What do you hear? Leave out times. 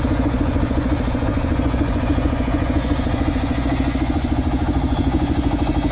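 Large circular saw blade on an engine-driven homemade sawbench ripping lengthwise through an acacia log, over the steady running of the engine that drives it.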